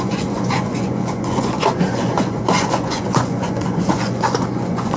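Paper craft pieces handled and put into a small papercraft box: soft rustling and rubbing with a few scattered light taps and clicks.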